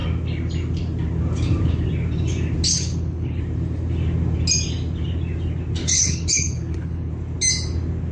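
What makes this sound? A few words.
lovebird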